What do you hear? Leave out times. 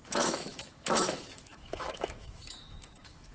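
Pull-starter on a nitro RC truck engine being yanked repeatedly: a string of quick rasping pulls, four in fast succession.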